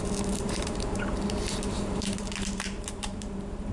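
Crinkling and crackling of a trading card pack's wrapper being handled, irregular sharp crackles bunching together about two to three seconds in.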